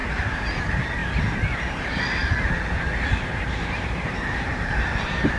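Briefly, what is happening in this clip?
A flock of waterbirds calling continuously, many short calls overlapping into a dense chatter.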